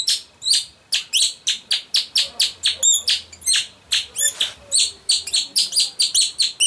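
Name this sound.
chirping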